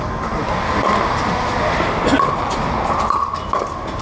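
Pickleball paddles hitting a plastic Dura 40 ball during a rally. There is a sharp pock about a second in, another a little over a second later, then two more close together near the end.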